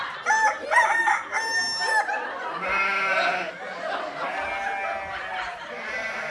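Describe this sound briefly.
Roosters crowing, one call running into the next.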